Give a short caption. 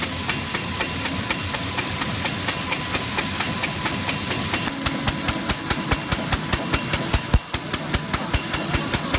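V-bottom paper bag making machine running.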